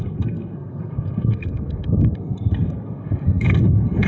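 Wind rumbling on the microphone over sloshing and squelching of shallow water and wet mud as a hand tool digs for shellfish, with a few sharper splashes and scrapes in the last half second.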